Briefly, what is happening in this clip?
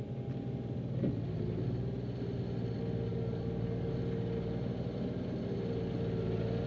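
Bulldozer diesel engine running steadily while clearing topsoil.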